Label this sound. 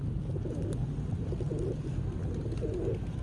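pigeon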